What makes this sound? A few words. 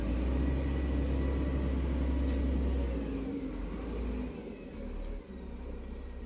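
engine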